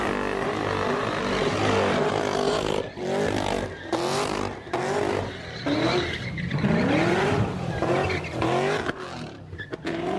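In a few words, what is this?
car engine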